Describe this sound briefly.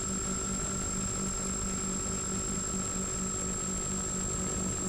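Multiplex Twinstar 2's twin electric motors and propellers running steadily in flight, heard from on board the plane over rushing air noise, with a steady high-pitched tone running over it.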